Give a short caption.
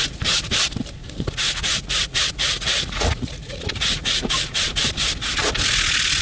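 A sponge dauber rubbing diluted leather dye over vegetable-tanned leather.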